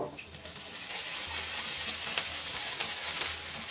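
Cooking oil poured into a hot nonstick frying pan, sizzling. The sizzle starts just after the pour begins and then holds steady.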